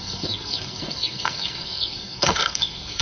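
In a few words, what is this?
hoe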